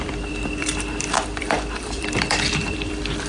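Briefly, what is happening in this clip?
Domestic cat chewing and crunching on a boiled snake, a scatter of irregular crisp clicks and crunches as it bites through the carcass.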